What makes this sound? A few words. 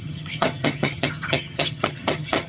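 mallet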